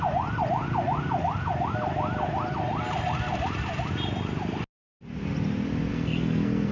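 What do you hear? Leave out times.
Indonesian railway level-crossing alarm sounding through its loudspeaker.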